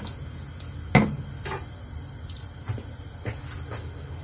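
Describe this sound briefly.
Ghee heating in a hot non-stick pot on a gas burner, giving scattered soft pops and clicks, about half a dozen of them.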